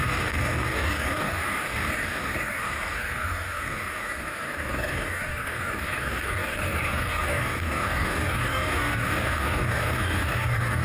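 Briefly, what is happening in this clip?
Kart engine running on track, its pitch rising and falling as the driver accelerates and lifts through the corners, under a steady rushing noise from the onboard microphone.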